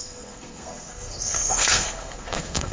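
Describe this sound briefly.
Handling noises at the car's wheel: a few sharp knocks and clicks.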